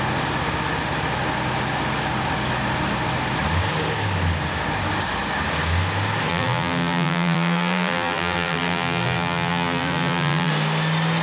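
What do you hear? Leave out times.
Twin-turbocharged Corvette Z06 7.0 L V8 running on a chassis dyno at 10 psi boost. The revs climb and drop several times, hold steady.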